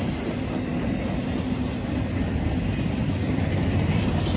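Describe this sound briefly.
Freight train of empty gondola cars rolling past close by: a steady heavy rumble of steel wheels on rail.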